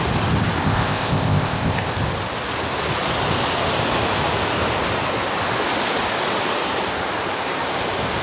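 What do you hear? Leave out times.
Black Sea surf washing onto the beach in a steady hiss of breaking waves, with wind buffeting the microphone now and then.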